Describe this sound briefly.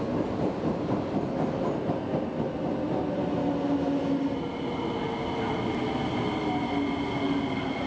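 Metro train pulling into a station and slowing to a stop.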